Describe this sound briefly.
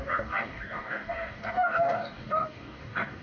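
A pack of dogs barking and yipping over one another, many short calls in quick, uneven succession.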